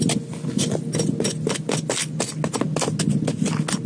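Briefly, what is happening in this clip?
Metal blade scraping and chipping at the dried-mud shell of a small charcoal kiln, with clods of clay cracking off: a quick, irregular run of scrapes and clicks as the kiln is broken open.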